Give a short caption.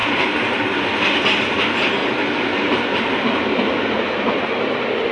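Steady running noise of a moving train: wheels rolling and clattering over the rail joints, heard from a passenger coach as a long freight train of covered box wagons passes alongside on the next track.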